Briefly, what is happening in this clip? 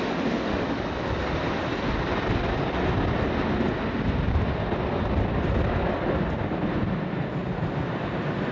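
Four-engined Boeing 747 Classic jet airliner at takeoff power, rolling, lifting off and climbing away.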